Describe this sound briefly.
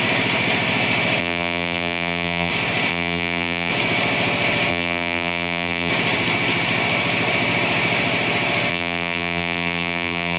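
Band-saw mill running steadily through a squared acacia beam.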